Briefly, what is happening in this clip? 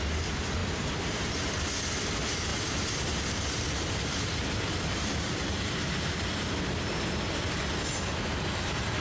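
Freight cars rolling past on a curve, a steady rumble of steel wheels on the rails.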